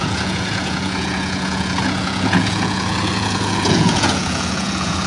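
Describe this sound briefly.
JCB 3DX backhoe loader's diesel engine running and revving up and down as it works, over a tractor's engine.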